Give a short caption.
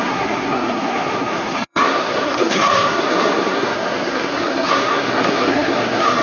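Steady, loud forge-shop machinery noise.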